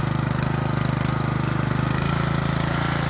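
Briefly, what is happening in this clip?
Loncin 196 cc single-cylinder four-stroke tiller engine running steadily under load while its tines churn through soil.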